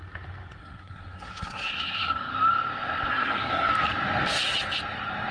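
ATV engine running as a quad drives through snow. It gets louder about a second in, with a wavering drone and a few short bursts of hiss over it.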